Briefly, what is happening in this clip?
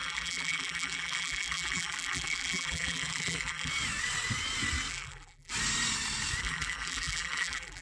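Cordless drill spinning a round scrubbing brush on wet, foamed car carpet: a steady motor whine over the rubbing of the bristles on the carpet.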